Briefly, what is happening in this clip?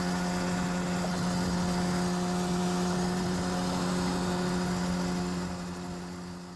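2009 Kawasaki Ninja ZX-6R's inline-four engine running at a steady high pitch while cruising at freeway speed, over wind and road noise.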